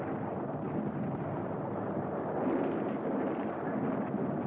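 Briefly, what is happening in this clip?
Battle noise on an old war-film soundtrack.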